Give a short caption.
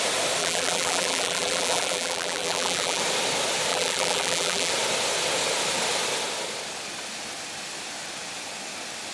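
Waterfall splashing down a rock face.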